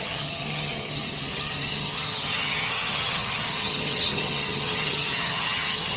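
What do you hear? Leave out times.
Backpack brush cutter's small petrol engine running under load as its metal blade cuts grass, the engine speed dipping and recovering a few times.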